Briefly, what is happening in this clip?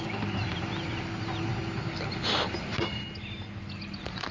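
A basketball bouncing on a hard outdoor court.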